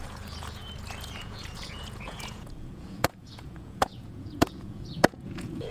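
Four sharp chops of a large knife cutting through a lizard carcass onto a wooden board, starting about three seconds in and spaced under a second apart. Before them, birds chirp over splashing water.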